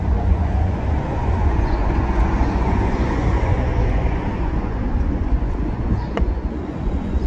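Town street traffic noise: a steady low engine rumble, with a vehicle passing in the middle, and a single sharp click about two-thirds of the way through.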